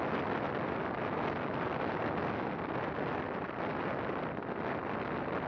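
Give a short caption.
Loud, steady wind rush buffeting an action camera's microphone on a bicycle moving at about 60 km/h.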